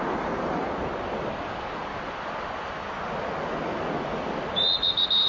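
Lifeguard's whistle blown in a few quick, shrill blasts near the end, signalling swimmers to come in from the water as lightning nears, over a steady wash of surf and wind.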